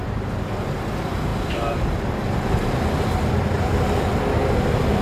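Street traffic noise: a steady rumble of passing vehicles that grows a little louder through the middle.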